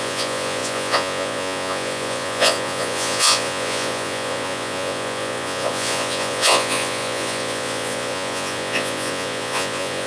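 Metal clinking of tools and loose parts against the stripped cast block of a Briggs & Stratton 5 hp engine during hand teardown work. Two sharp, loud clinks come about three and a half and almost six and a half seconds in, with softer ticks scattered between.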